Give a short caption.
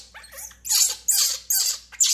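Water splashing in a steel basin as a hand washes a baby monkey.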